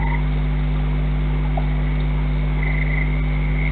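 Steady low hum, with faint short animal calls held at one high pitch at the start and again near the end, and a brief chirp shortly after the first call.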